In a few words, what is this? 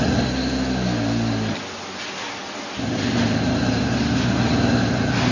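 dog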